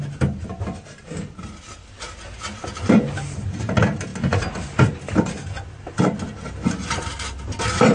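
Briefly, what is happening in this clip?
Metal boiler flue pipe clanking and rattling as it is pushed and wiggled by hand at its joint.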